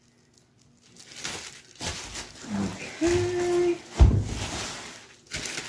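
Plastic wrapping on a stack of foam plates crinkling and rustling as it is handled, starting about a second in. A short hummed "mm" comes in the middle, followed by a single low thump, the loudest sound.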